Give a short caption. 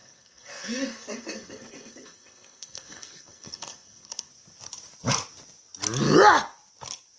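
Pit bull-type dog growling playfully while tugging and mouthing a rubber chew toy.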